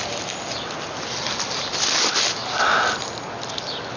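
Footsteps and rustling in dry leaves and grass as a person moves and crouches, loudest about two seconds in, with a faint short tone a moment later.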